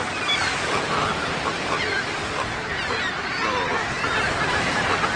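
Seabird colony: many birds calling at once, a dense steady chatter of short overlapping calls.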